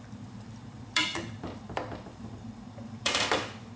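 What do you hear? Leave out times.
Cookware clattering: a metal utensil knocking against a nonstick pan and a glass lid being set on it, about five short, sharp clanks.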